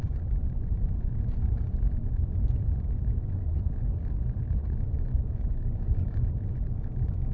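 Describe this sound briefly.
Car driving along the road: a steady low rumble of road and engine noise that holds even, with no distinct events.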